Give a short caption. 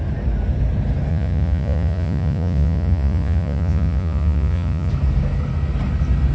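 Classic lowrider cars' engines running as the cars roll slowly past, a steady low rumble throughout.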